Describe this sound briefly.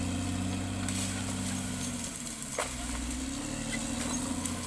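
Caterpillar D6R XL crawler bulldozer's diesel engine running under load as it pushes dirt, the engine note dropping and picking up again several times.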